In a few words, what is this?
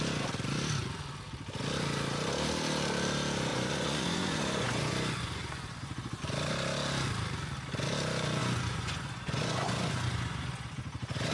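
motorcycle engine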